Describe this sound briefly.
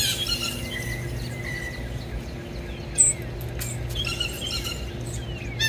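Small songbirds at a feeder chirping and calling throughout, mostly quick downward-sliding chirps and short clipped notes, several birds overlapping. Under them runs a steady low hum.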